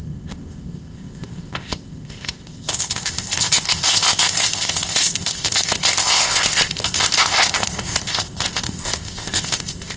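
A trading card pack's wrapper being torn open and crinkled by hand, a dense crackle that starts about two and a half seconds in and dies away about eight and a half seconds in.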